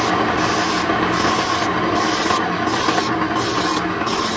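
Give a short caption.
Belt grinder running a 120-grit belt with a steel hammer head pressed against it, grinding and throwing sparks.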